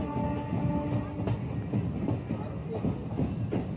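Moving passenger train: the wheels clack and knock over rail joints over a steady running rumble, heard from an open coach door. A steady tone sounds over it and dies away about one and a half seconds in.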